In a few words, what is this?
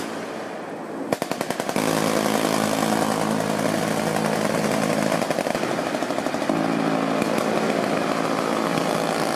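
machine gun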